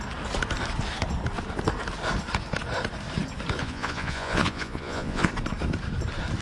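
Running footsteps on an artificial-turf football pitch, heard close from a player-worn action camera: a quick, uneven patter of footfalls and knocks over a low rumble.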